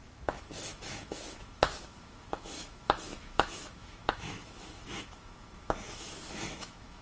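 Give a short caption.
Pen writing on paper close to the microphone: soft, faint scratching strokes with scattered sharp clicks.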